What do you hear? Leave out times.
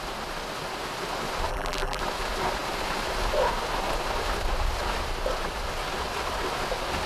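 Steady rain falling on surfaces, with scattered single louder drop-like taps.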